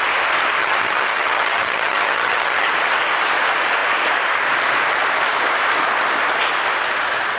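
Audience applauding: loud, steady clapping that starts all at once and begins to die away near the end.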